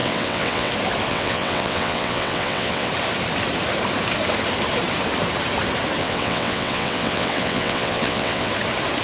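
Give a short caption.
Shallow stream rushing steadily over rocks and stones.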